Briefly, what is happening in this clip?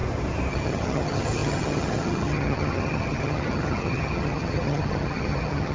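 Steady city traffic noise: a low rumble of buses and other vehicles under a constant hiss.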